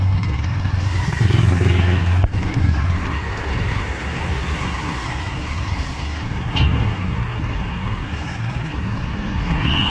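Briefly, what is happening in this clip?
Mitsubishi Colt Diesel dump truck's diesel engine running as the loaded truck drives along the road, mixed with passing motorcycles.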